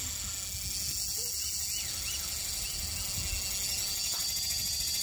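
Quadcopter drone buzzing steadily as it hovers over the sea with a fishing line slung beneath it, the whine growing stronger about four seconds in, over the rumble of wind on the microphone.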